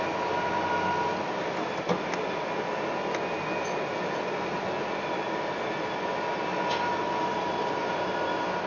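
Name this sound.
lathe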